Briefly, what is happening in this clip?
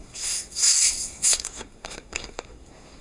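Plastic bottle of carbonated cola (Pepsi Zero Sugar) being handled and twisted open.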